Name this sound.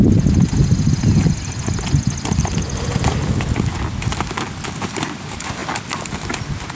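horse hooves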